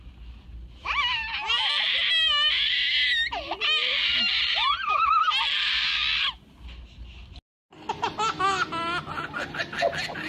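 A baby cries and wails loudly in fright, with a child laughing alongside. After a sudden break about seven and a half seconds in, a different baby laughs in short bursts.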